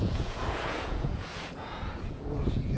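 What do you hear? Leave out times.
Wind buffeting the microphone during a snowboard run.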